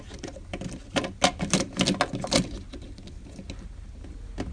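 Quick small clicks and rustles of plastic ink tubes and cartridges being handled as the tubes of a continuous ink supply system are moved in their metal holder. The clicks are busiest in the first two and a half seconds, thin out, and end with one sharper click.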